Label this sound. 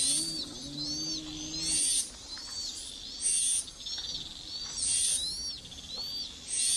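nestling bird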